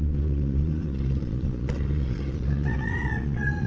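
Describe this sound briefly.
Wind rushing over the handlebar camera's microphone and tyre and traffic noise as a bicycle rolls along a street.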